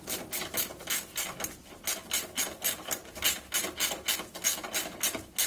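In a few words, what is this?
ratchet wrench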